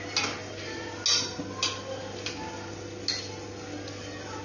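Kitchenware being handled: glass ingredient bowls and a spoon clinking and knocking, about five separate sharp clicks, the loudest about a second in.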